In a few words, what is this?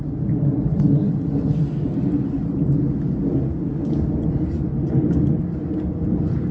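ambient rumble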